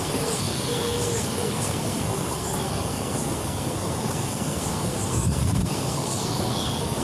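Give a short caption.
Outdoor ambience of small birds chirping and calling over a steady low rumble.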